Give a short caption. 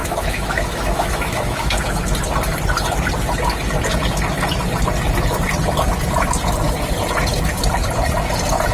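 Steady trickling and bubbling of aquarium water, with small ticks of bursting bubbles and a low hum underneath.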